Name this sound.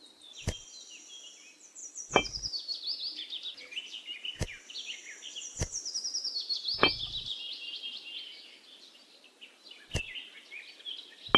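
electric motor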